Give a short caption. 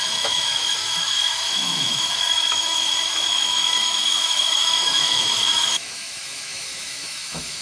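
Small electric RC helicopter hovering, its motor and rotors giving a steady high-pitched whine.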